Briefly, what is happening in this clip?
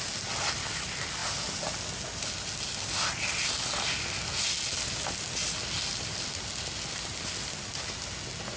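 Takoyaki batter sizzling on a takoyaki plate, a steady crackling hiss. Irregular light scrapes and taps come from a pick turning the balls in their wells.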